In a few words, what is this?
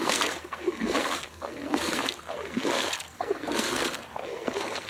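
water splashing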